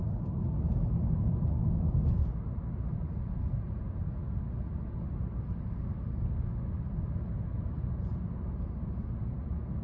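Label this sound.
car interior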